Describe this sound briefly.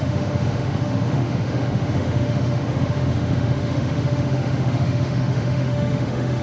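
Steady drone of a loaded goods truck's engine heard from the cab while driving.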